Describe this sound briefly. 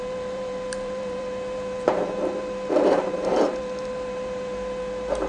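Steady background hum, with a few short clicks and squishing sounds from a plastic pump dispenser being pressed into a small glass beaker.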